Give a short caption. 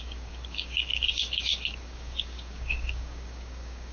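Computer keyboard typing: runs of quick key clicks in several bursts with short pauses between them.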